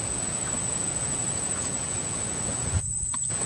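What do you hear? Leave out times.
A steady, high-pitched insect buzz, from cicadas or crickets, with scattered faint ticks and rustles on leaf litter.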